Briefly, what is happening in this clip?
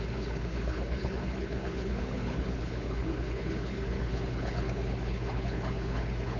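A steady low mechanical hum.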